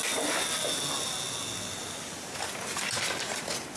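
A flat-hone shear-sharpening machine is switched off: its motor hum stops at once and the spinning hone plate winds down, fading over a couple of seconds. From a little past halfway there are scattered clicks and light clatter as hard discs are handled.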